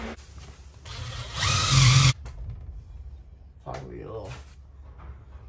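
A power drill run in one short burst of about a second, its motor whining up and then stopping abruptly. A box fan is heard running at the very start.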